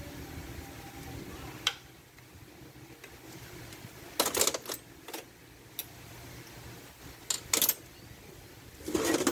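Scattered clicks and clunks of hand tools and parts being handled against a bare DPS6 dual-clutch transmission case, the heaviest knocks about four and a half seconds in and just before nine and a half seconds in, over a steady low hum.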